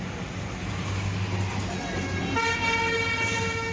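A tractor's diesel engine idles steadily. About two and a half seconds in, a vehicle horn sounds one steady, loud toot lasting about a second and a half, louder than the engine.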